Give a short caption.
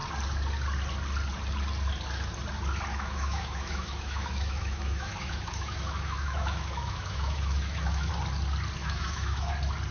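Hot spring water falling in many streams from a notched wooden frame down a wooden wall into a tiled bath: a steady, dense splashing like heavy rain. A steady low hum runs underneath.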